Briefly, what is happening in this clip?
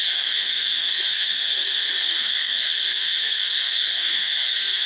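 A steady, high-pitched insect chorus drones without a break, holding one even pitch throughout.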